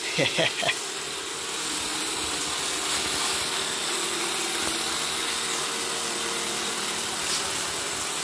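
Robot vacuum cleaner running with a steady buzzing whir. A brief voice-like sound about half a second in.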